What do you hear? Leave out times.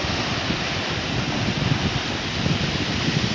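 Sea surf washing and foaming around coastal rocks in a steady rush, with wind buffeting the microphone in low, gusty rumbles.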